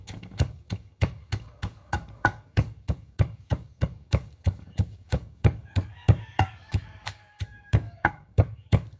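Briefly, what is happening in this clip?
Long wooden pestle pounding garlic, garcinia, pepper and cinnamon in a stone mortar.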